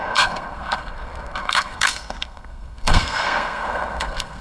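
AR-15 magazine swap heard as a few sharp metallic clicks and knocks, then a single rifle shot about three seconds in that rings out briefly, followed by a couple more light clicks.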